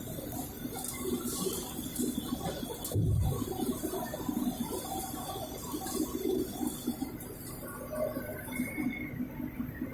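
Popcorn production line running: popped corn spilling off a chute and tumbling on a cleated inclined conveyor, a steady rush of many small ticks over the machinery. One loud thump about three seconds in.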